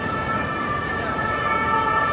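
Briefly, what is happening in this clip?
Emergency-vehicle siren sounding steadily over city street traffic noise.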